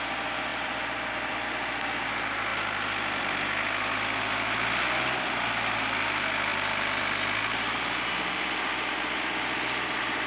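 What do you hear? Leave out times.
Ford 5000 Super tractor's engine running under load as it pulls a trailer.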